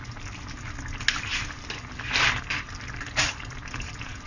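Chicken and tomato sauce simmering softly in a pan on a gas hob, with three brief sounds about a second apart, the middle one the longest.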